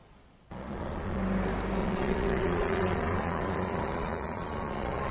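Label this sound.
jet engine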